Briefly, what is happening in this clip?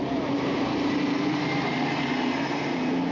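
Motor vehicle engines running, their pitch drifting slowly up and down, with the sound changing abruptly a few times.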